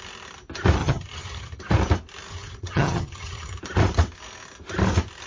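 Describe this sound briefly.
Makita top handle chainsaw being pull-started.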